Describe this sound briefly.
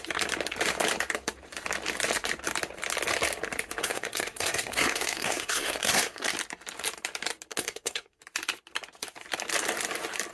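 Crinkly plastic snack packaging being handled: the outer bag of a biscuit family pack and the small single-serving packets inside it, crackling and rustling.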